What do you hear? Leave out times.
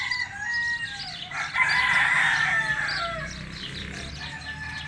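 White Brahma chickens clucking and calling, with a rooster crowing.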